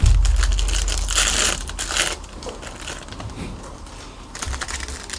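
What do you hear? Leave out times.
Foil trading-card packs (2023 Bowman Draft Jumbo) being torn open by hand, the foil wrappers crinkling in faint, scattered rustles and crackles.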